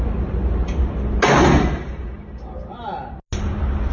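A single gunshot about one and a half seconds in, a sharp crack with a short echoing tail inside an indoor range, over a steady low hum. Near the end the sound drops out for a moment.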